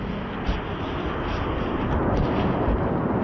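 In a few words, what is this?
wind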